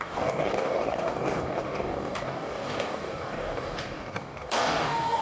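Skateboard wheels rolling on concrete with scattered clicks of the board. About four and a half seconds in, a sudden loud slam as a skateboard lands a kickflip off a ledge, followed by a falling whine.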